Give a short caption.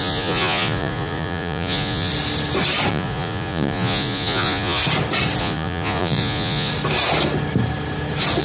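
A steel rod driven into molding sand in a steel casting flask to pack it, giving irregular thuds and metallic clinks.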